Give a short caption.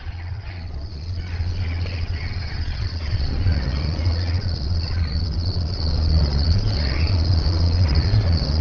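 Crickets trilling steadily at night, with a low engine rumble growing louder underneath as a safari vehicle approaches.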